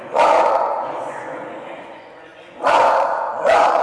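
Dachshund–pitbull mix barking sharply at an approaching person: one loud bark about a third of a second in and two more near the end, each with a short room echo. The barking is fear aggression, as the trainer reads it: the dog is scared and barks to keep people away.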